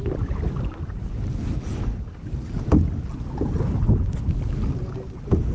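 Wind rumbling on the microphone out on the water, with two sharp knocks, one about two and a half seconds in and one near the end.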